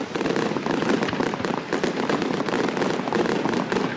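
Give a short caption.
A dense barrage of aerial firework shells bursting.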